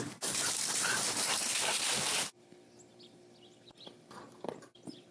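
A dog makes brief sounds amid a loud rushing noise, which cuts off suddenly about two and a half seconds in. A few faint thuds follow.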